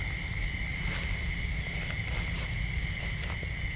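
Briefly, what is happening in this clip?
Steady, high-pitched insect chirring over a continuous low rumble.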